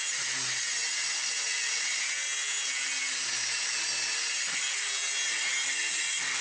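Milwaukee M18 cordless angle grinder with a cup-style wire wheel running against rusty steel seat brackets, scouring off scale and flaking rust: a steady, loud scouring noise over the hum of the motor.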